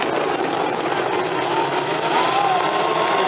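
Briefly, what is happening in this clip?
A field of Indy Lights open-wheel race cars at full throttle past the infield at the race start.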